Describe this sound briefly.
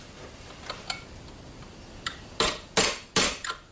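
Hand file cutting steel on a 1911 pistol slide clamped in a vise, fitting the sight.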